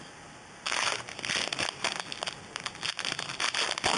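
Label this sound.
card pack wrapper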